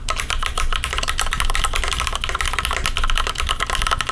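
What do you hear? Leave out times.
Continuous fast typing on an Idobao ID80 75% mechanical keyboard fitted with lubed Cherry MX Black linear switches and PBT keycaps: a dense, steady run of key clacks.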